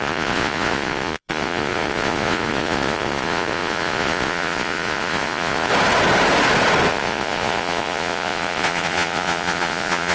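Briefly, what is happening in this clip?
U.S. Coast Guard MH-60 Jayhawk helicopter hovering close by: loud, steady rotor and engine noise.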